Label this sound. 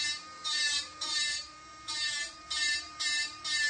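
rotary tool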